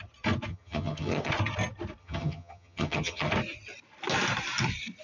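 Handling noise of amplifier wiring being worked by hand: scattered clicks, knocks and light taps of wires and small parts against the metal chassis, with a brief rustling scrape about four seconds in.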